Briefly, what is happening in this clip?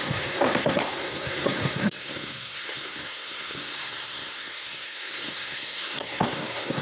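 A steady hiss with scattered wooden knocks as pine boards are handled.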